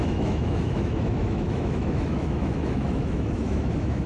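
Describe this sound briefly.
New York City subway train running on the tracks: a loud, dense rumble that holds steady.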